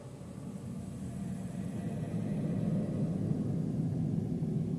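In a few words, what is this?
rumble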